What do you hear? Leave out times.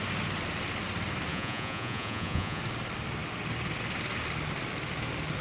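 Steady low engine drone with wind buffeting the microphone, giving a few brief low thumps.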